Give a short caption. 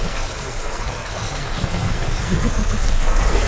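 Wind buffeting the microphone as a low, restless rumble, over the wash of water in a shallow muddy stream.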